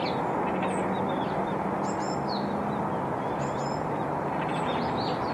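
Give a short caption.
Calls at a great cormorant nesting colony: many short high chirps scattered throughout.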